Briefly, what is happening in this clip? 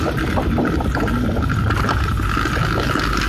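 Steady rushing wind noise on a phone's microphone, with a steady mid-pitched hum running under it.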